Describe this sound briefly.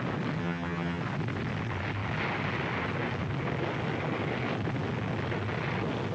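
Steady, loud rumbling roar with no separate blasts, the newsreel soundtrack's sound of the atomic bomb explosion and its rising cloud.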